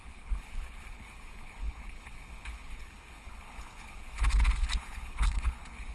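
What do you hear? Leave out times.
Mountain bike ridden along a dirt singletrack trail, heard from the rider's camera: wind rumbles on the microphone while the bike rolls and rattles over the rough ground.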